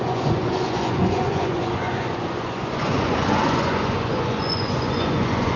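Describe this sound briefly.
Steady street traffic noise.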